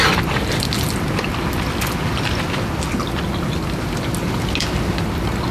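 A spoon clicking and scraping now and then against a metal camping bowl, over a steady low rumble of wind.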